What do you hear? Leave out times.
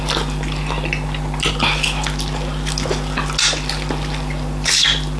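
Wet eating sounds from people eating fufu and okra soup with their hands: scattered short lip and finger smacks.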